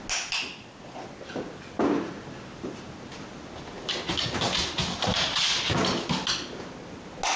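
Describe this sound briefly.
A dog's claws clicking and tapping on a hard floor as it walks and turns, in irregular clusters of quick clicks.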